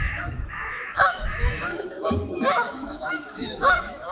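Geese honking: a run of short, loud honks about a second apart, some coming close together.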